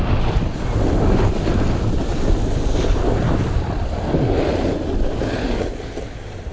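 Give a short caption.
Wind buffeting the microphone of a downhill skier's camera, with the hiss and scrape of skis carving on packed snow rising and falling in swells with the turns.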